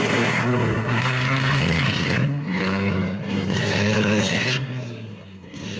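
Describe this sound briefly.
Off-road 4x4 truck engines revving hard, their pitch repeatedly climbing and falling with throttle and gear changes.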